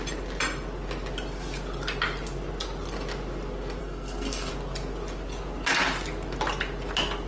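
Cutlery and dishes clinking during a meal: scattered small clicks and taps on plates, with one louder clatter about five and a half seconds in.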